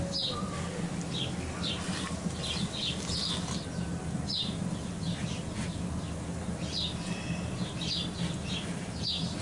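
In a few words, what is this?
bird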